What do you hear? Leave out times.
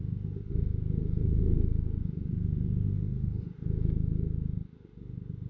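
Domestic cat purring.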